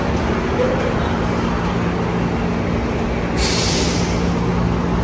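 Steady mechanical hum of a SkyTrain rapid-transit line at an elevated platform, with a sharp hiss lasting under a second about three and a half seconds in.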